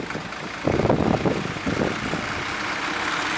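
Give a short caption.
Road traffic.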